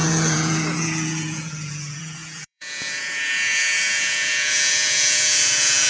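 Vintage two-stroke snowmobile engine at full throttle, its drone fading as the sled runs away down the drag strip. After an abrupt cut, a steady high-pitched buzz of snowmobile engines running flat out.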